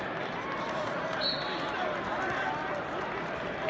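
Arena crowd noise: many overlapping voices of spectators and coaches calling out at once. A brief high tone sounds about one and a half seconds in.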